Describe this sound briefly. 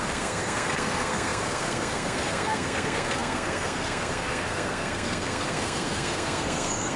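Steady, even rushing background noise of the road-traffic kind, with a few faint brief tones over it and no clear speech.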